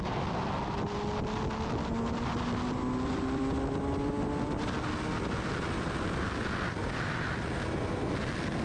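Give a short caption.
Kawasaki Ninja ZX-10R inline-four engine under way.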